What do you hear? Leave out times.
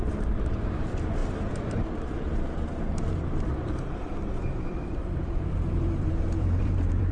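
Wind rushing over the microphone and road rumble from a moving electric bicycle, its loudness rising and falling unevenly.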